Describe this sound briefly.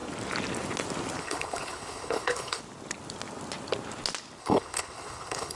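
Wood campfire crackling, with many irregular sharp pops and snaps over a faint steady hiss.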